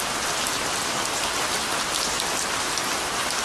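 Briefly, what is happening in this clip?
Steady rain: an even hiss with many scattered sharp ticks of single drops on top.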